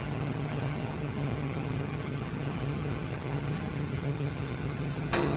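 Steady low vehicle-like rumble, with a loud sudden clatter about five seconds in and another right at the end.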